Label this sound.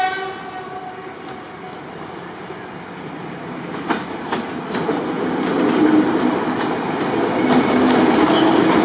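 diesel train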